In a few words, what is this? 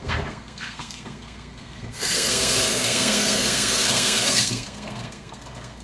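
faucet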